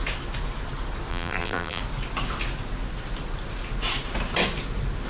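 A long spoon knocking and scraping against the sides of a brewing pot while mash is stirred: a few scattered clicks and knocks over a steady low hum.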